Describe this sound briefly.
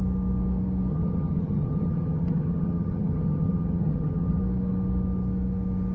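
Bombardier CRJ-1000's rear-mounted General Electric CF34 turbofans running at taxi power, heard inside the cabin as a steady hum with a few held tones.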